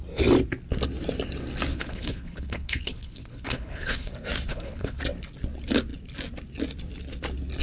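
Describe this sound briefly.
Close-miked eating of boiled wontons in soup: wet chewing.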